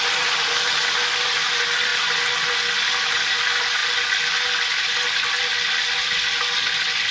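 Hot soybean oil sizzling steadily in a deep frying pan as a deep-fried pizza is lifted out.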